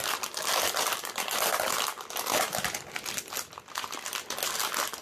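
Clear plastic packaging crinkling irregularly as a wrapped bundle of small bagged diamond-painting drills is handled and turned over in the hands.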